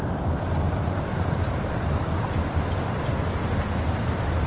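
Steady rush of creek water spilling over a small rocky cascade.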